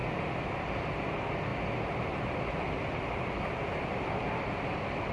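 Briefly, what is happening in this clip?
Parked double-decker coach idling, a steady low rumble with hiss and no change in pace.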